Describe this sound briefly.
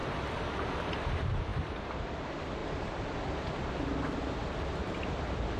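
Steady rushing water from the dam's outflow.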